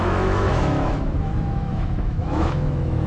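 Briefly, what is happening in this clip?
2021 Dodge Charger SRT Hellcat's supercharged 6.2-litre HEMI V8 under hard acceleration, heard from the cabin.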